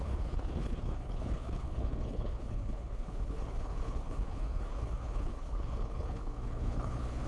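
A 2016 BMW R1200GS Adventure's boxer-twin engine running steadily under way, with wind rush on a helmet-mounted microphone. About six seconds in, the engine's hum settles into a clear, even note.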